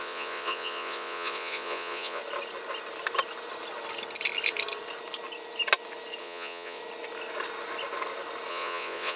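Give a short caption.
Dishes being hand-washed at a kitchen sink: plastic containers and a bowl scrubbed and rubbed under the tap, with sharp knocks and clinks as items are set down and handled, over a steady hum.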